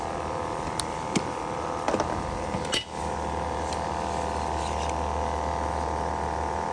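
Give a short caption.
A steady mechanical hum, with a few sharp clicks and knocks.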